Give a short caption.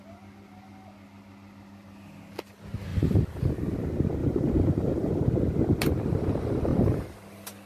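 Imarflex table fan running with a steady low motor hum and the rush of its air.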